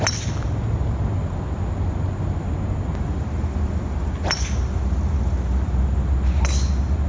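A golf driver striking a ball twice, each a single sharp click with a brief high ring, about four seconds apart, over a steady low rumble of wind on the microphone.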